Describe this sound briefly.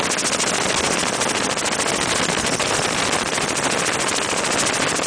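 Helicopter in flight heard from inside the cabin: steady, loud engine and rotor noise with a rapid chopping beat, mixed with wind rush through the open door.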